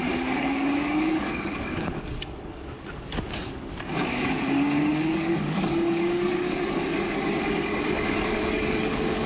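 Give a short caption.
Dirt bike motor running under way, its pitch rising with the throttle several times, with heavy wind noise on the microphone.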